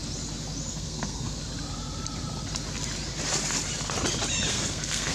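Dry leaf litter rustling and crackling as a baby macaque moves about in it, getting busier about three and a half seconds in, over a steady low outdoor hum. A few faint high chirps about half a second in.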